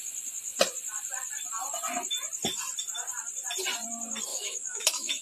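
A steel spoon stirring and scraping in a metal wok, with three sharp clinks at about a half, two and a half and four and a half seconds in. Faint talk runs underneath.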